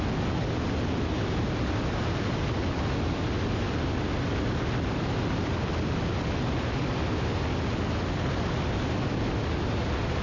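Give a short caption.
Grumman Tiger's four-cylinder Lycoming O-360 engine and propeller running steadily in flight, heard from a camera mounted outside on the tie-down ring, with heavy wind rush over the microphone.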